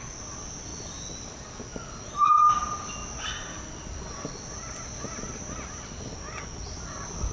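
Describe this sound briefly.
Forest sound recording of grey tinamou.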